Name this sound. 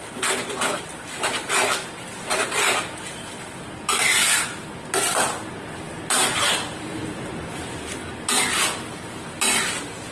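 spatula on wok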